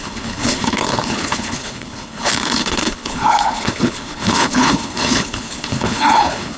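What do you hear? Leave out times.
Rope and a bundle of twigs being handled while a knot is tied round the head of a homemade broom.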